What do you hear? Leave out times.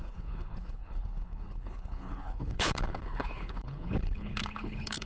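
Car crash.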